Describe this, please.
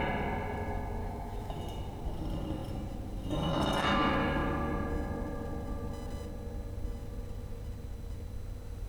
Sound effects > Objects / House appliances
A glass bottle being scraped against a metal staircase. Recorded with a Zoom H1.